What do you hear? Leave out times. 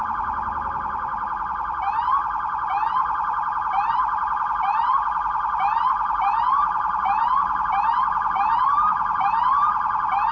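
Police sirens sounded as a wake-up call to truckers parked on an exit ramp.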